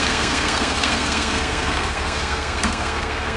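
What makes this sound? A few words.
hammer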